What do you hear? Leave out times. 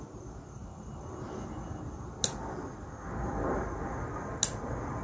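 Thorsen 77 half-inch-drive 30-tooth ratchet being slowly worked, its pawl clicking over the teeth.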